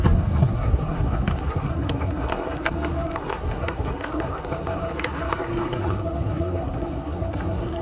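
Steady electric hum of a bass boat's trolling motor running, with scattered light clicks over it.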